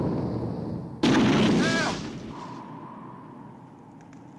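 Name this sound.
explosion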